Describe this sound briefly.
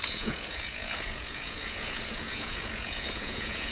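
Mountain bike riding over a rocky trail.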